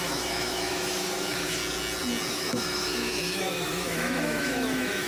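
Small cordless electric pet clipper buzzing steadily as it shaves out matted fur from a long-haired cat, with one sharp click a little under two and a half seconds in.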